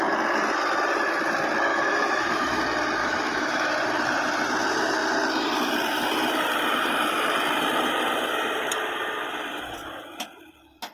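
Fiat 640 tractor's four-cylinder diesel engine running steadily under load while pulling a tine cultivator through dry soil. The sound fades away near the end, with two short clicks.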